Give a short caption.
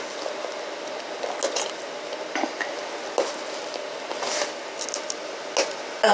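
Plastic cap of a small Crayola washable paint bottle being twisted and worked open by hand: scattered light clicks and scrapes.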